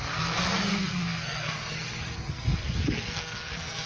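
Multirotor lidar survey drone (SmartDrone Discovery) taking off: a steady propeller hum that rises slightly in pitch about a second in as it lifts and climbs away. Two brief low thumps come about three seconds in.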